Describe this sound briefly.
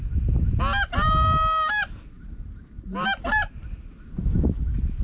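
Snow geese calling.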